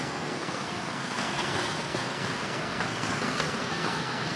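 Steady road traffic noise, a continuous even rumble and hiss from passing vehicles on the street.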